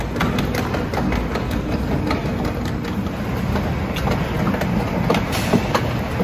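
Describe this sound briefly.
Autonomous delivery robot rolling over tiled floor and paving, a steady mechanical rumble with scattered clicks and clatter from the wheels.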